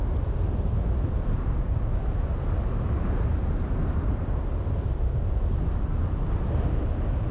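Wind noise from the airflow over a paraglider pilot's camera microphone in flight, in strong wind: a loud, steady, low rumble.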